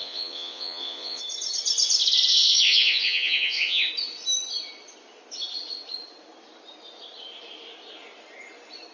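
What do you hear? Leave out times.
Songbird singing.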